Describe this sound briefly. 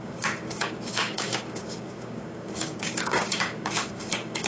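Tarot deck being shuffled by hand.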